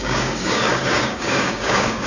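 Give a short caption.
Hand-held jeweller's torch blowing its flame, fed with air by a foot-pumped bellows, making a pulsing rushing noise.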